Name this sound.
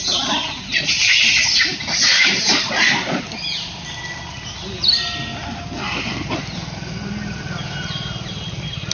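monkey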